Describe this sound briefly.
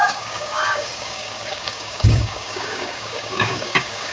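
Thattai (rice-flour discs) deep-frying in hot oil in a kadai with a faint, steady sizzle.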